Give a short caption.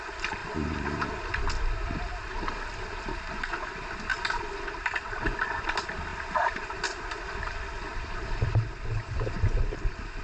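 Underwater sound of a swimming pool during an underwater hockey game, heard through a submerged camera: a steady muffled rush of water with scattered sharp clicks and knocks, and low churning swells now and then as players with fins swim past.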